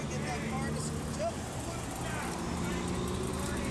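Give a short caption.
Traffic at a road intersection: an engine hum early on.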